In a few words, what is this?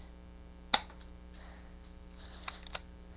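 BB gun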